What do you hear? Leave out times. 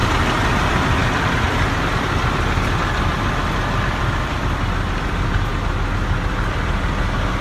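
Diesel engine of an International 2574 Vac-Con sewer vacuum truck rumbling as the truck drives up, growing louder.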